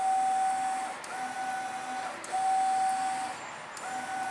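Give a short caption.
Mimaki GP-604 garment printer printing on a t-shirt.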